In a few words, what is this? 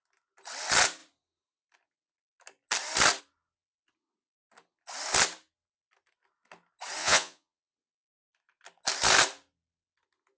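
power driver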